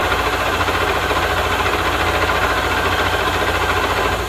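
Vertical milling machine cutter taking a heavier cut in low-carbon steel: a steady mechanical run over the spindle motor, with a fast even low pulsing, dropping away at the very end as the pass finishes.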